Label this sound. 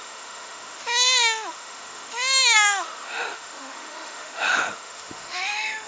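cat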